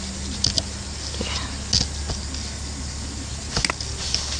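A few isolated sharp clicks of computer keys being pressed one at a time, over a faint low hum.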